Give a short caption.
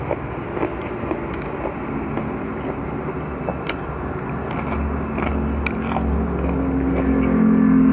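Close-up chewing and crunching of crispy fried dried anchovies (dilis) eaten by hand, with scattered short crisp crunches.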